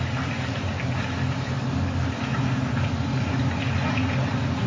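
A steady low engine drone that runs evenly without changing pitch.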